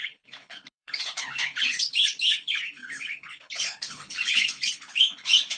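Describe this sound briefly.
Budgerigars chattering and warbling, a busy, unbroken stream of quick high chirps and squawks with a few short pauses.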